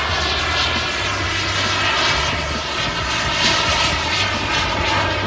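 Kingtech K210 G4 model jet turbine of a radio-controlled BAE Hawk in flight: a continuous high whine and rush of jet exhaust, swelling and easing several times as the jet moves across the sky, loudest about three and a half seconds in.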